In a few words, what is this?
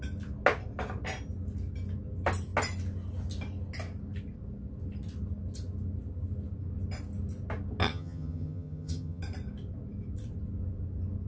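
cutlery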